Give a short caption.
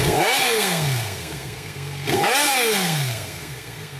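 Kawasaki Z1000 inline-four engine through Vance & Hines Urban Brawler twin slip-on mufflers, idling steadily just after starting.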